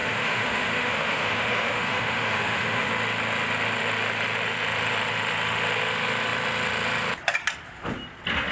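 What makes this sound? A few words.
snowblower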